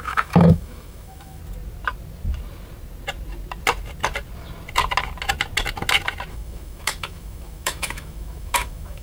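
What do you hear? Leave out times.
Small plastic speaker box being taken apart by hand with a screwdriver.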